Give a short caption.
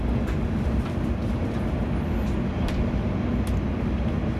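Diesel railcar running under power as it pulls out of a station, heard from inside the passenger cabin: a steady low engine drone and rumble, with a few sharp clicks along the way.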